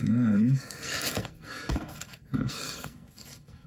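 A person hums briefly near the start. After it come soft rustles and a few light taps of a trading card being handled and slipped into a plastic card sleeve.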